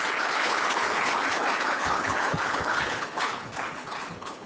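Audience applauding at the close of a talk. The clapping thins and fades over the last couple of seconds, then cuts off abruptly.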